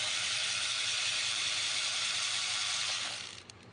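Cordless electric ratchet running continuously, spinning out a 12 mm bolt, then stopping about three seconds in.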